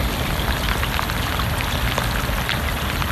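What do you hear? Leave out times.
Steady rain falling onto open water, with many small drop splashes patting the surface.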